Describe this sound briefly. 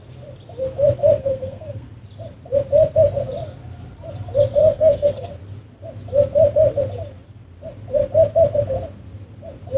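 A dove cooing.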